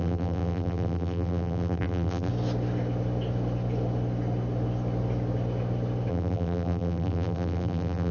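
Steady low electrical hum with a few faint soft ticks, and no speech.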